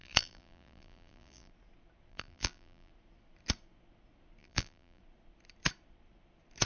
Sound effects > Objects / House appliances
Opening, lighting and closing my zippo lighter. Recorded with the integrated microphones on a Zoom H5, stereo settings.